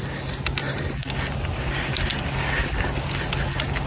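Mountain bike rolling over a grassy dirt trail: a steady low rumble with a few light clicks and rattles about two seconds in.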